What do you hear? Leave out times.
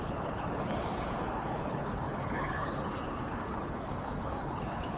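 Outdoor urban ambience: a steady low rumble of wind on the microphone and distant traffic, with faint bird chirps.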